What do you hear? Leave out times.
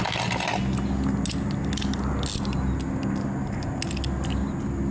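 Small metal hand tools clinking and rattling as they are picked up and handled.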